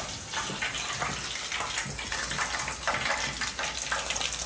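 Fish steaks frying in a pan of hot oil: a steady sizzle with fine crackling.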